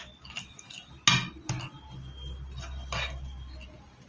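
A spoon clinking and scraping against a ceramic plate while stirring a thick paste of mashed black soap, turmeric and honey: a few sharp clinks, the loudest about a second in.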